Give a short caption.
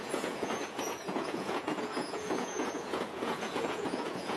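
Freight train of covered hopper cars rolling past close by: a steady clatter of steel wheels over the rails, with short high-pitched wheel squeals now and then.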